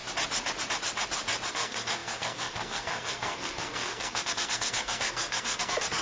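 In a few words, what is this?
paper rubbing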